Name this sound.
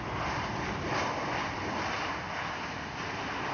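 jet airliner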